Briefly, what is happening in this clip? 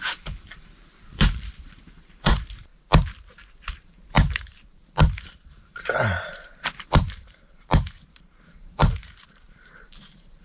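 A blade chopping a chicken into curry pieces, cutting through meat and bone.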